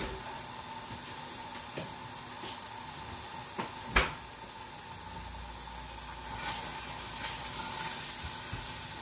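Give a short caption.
Thick spiced masala paste sizzling gently in oil in a stainless steel saucepan.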